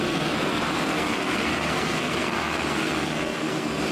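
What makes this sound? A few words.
turboprop aircraft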